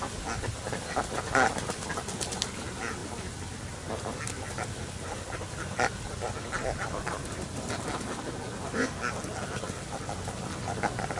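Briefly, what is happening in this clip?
A flock of domestic ducks calling, scattered short quacks over a steady background hiss.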